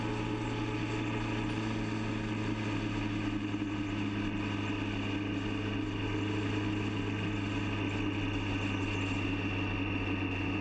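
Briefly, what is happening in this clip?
Motorcycle engine running steadily at cruising speed, a constant drone with wind and road noise rushing past.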